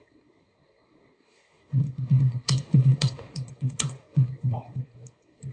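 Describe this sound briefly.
Typing on a computer keyboard: rapid key clicks in three bursts.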